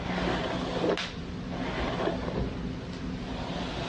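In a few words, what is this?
hairbrush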